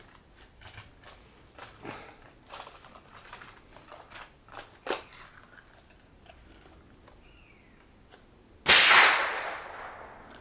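A single shot from a Hammerli Force B1 .22 LR rifle fitted with a sound moderator, about nine seconds in, its echo dying away over a second or so. Light clicks come before it, the sharpest about five seconds in.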